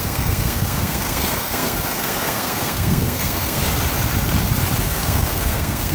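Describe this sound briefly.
Wind buffeting the microphone in uneven low gusts, over a steady hiss of skis sliding fast on packed snow.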